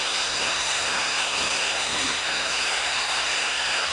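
Steady high-pitched whine of a pack of 1:8-scale electric off-road buggies racing on a dirt track: their electric motors and drivetrains running at speed, with a hiss of tyres on the dirt.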